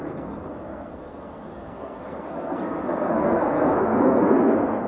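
Twin turbofan engines of an F/A-18C Hornet in display flight: a loud rushing jet noise that fades about a second in, then swells again to its loudest around four seconds.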